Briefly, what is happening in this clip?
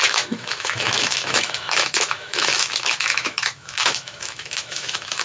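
Foil wrapper of a Pokémon card booster pack crinkling continuously in irregular crackles as hands work it open.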